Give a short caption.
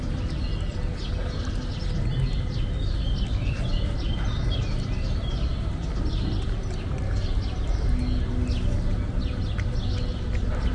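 A cat eating wet food from a bowl close by, chewing and smacking with many small, quick wet clicks, over a steady low rumble.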